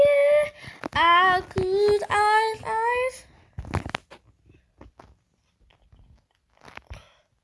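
A high-pitched voice singing a wordless, gliding tune for about three and a half seconds, followed by scattered crunching and clicking noises, the loudest about three and a half seconds in.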